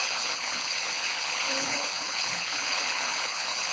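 Chopped garlic, soy sauce, chilli sauces and vinegar sizzling in hot oil in a nonstick frying pan as they are stirred with a spatula; a steady, even hiss.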